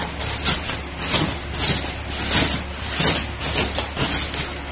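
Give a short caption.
Black plastic courier bag crinkling and rustling as it is handled and pulled open by hand, in many irregular crackles, over a steady low hum.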